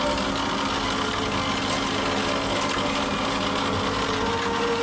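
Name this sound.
machinery hum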